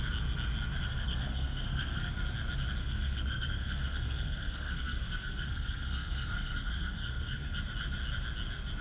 霄裡路160巷, Bade Dist., Taoyuan City - Night in the rice fields
Night in the rice fields, traffic sound, The frog sound, The plane flew through
Taoyuan City, Taiwan, August 2017